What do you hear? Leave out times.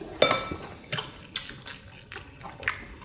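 Spoons and chopsticks clinking and tapping against bowls and dishes during a meal, in scattered irregular taps.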